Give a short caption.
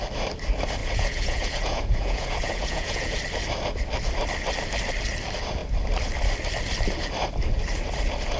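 Steady rush of wind and sea noise on an action camera's microphone.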